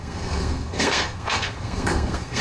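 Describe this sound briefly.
Refrigerator cabinet being handled and shifted by hand: a low rumble.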